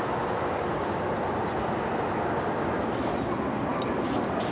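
Steady outdoor background noise, a constant even hiss with no clear source, with a few faint short high chirps or ticks.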